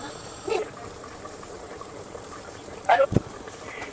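Leafy greens handled in a stainless steel sink: quiet background with a brief rustle and a sharp knock about three seconds in.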